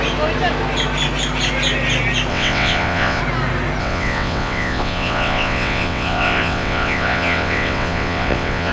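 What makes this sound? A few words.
cricket bat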